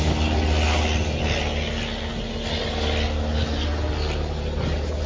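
A steady low mechanical drone, like a running engine or machine, with a deep hum and several even overtones.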